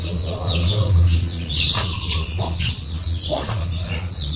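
Small birds chirping over and over, each chirp a quick falling note, over a low steady background rumble.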